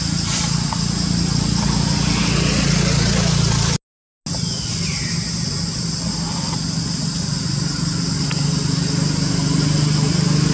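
Steady low engine-like hum under a constant high-pitched buzz of insects. The sound cuts out for a moment about three and a half seconds in.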